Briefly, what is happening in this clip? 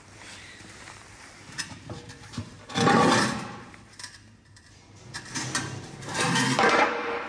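A bent alloy wheel rim being handled on a concrete floor: a few light knocks.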